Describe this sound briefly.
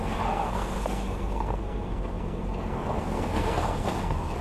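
A 4x4 driving over snow, heard from outside on the roof: wind rushes over the microphone, with the vehicle's engine running steadily underneath.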